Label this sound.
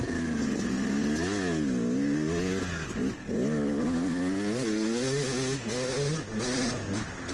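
dirt bike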